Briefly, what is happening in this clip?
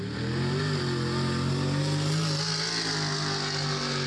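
Engine of a modified mud-bog racer held at high revs.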